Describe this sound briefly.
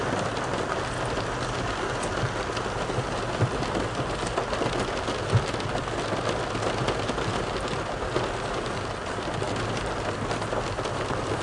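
Steady, even noise inside a car cabin, with a few short sharp clicks of a fork against a plastic takeaway container during eating.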